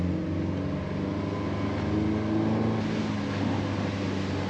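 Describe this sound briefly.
Outboard engine of a Stabicraft 2100 Supercab aluminium boat running under way.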